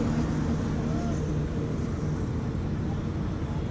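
Steady low drone of an unseen running engine, even and unchanging.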